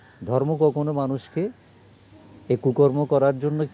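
A man speaking Bengali in two phrases, with a pause of about a second between them. A faint, steady high-pitched whine runs beneath.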